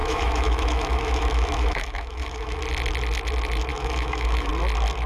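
Wind buffeting a handlebar-mounted GoPro on a moving bicycle, a heavy steady rumble with tyre and road noise, a steady hum under it and a couple of light clicks.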